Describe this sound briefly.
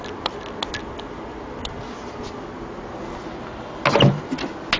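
Handling noise of a wooden sewing-machine case.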